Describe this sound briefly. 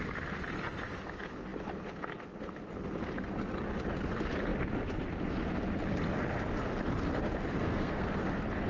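Wind rushing over the microphone and tyre rumble from an electric mountain bike riding downhill, with a few knocks from bumps in the trail.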